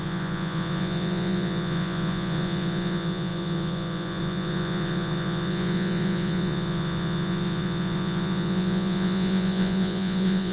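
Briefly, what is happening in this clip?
The electric motors and propellers of a custom-built quadcopter running in flight, picked up by the camera on its frame. A steady buzz with a thin high whine above it.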